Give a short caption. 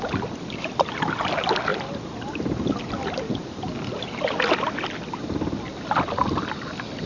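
Double-bladed kayak paddle stroking on alternating sides, its blades dipping and splashing in calm water.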